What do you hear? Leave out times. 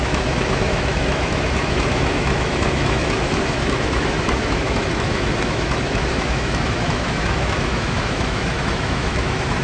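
Old farm tractor engines running as the tractors roll slowly past one after another, a steady low engine note under a constant hiss.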